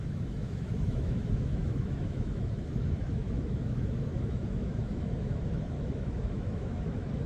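Steady low rumble of ocean surf.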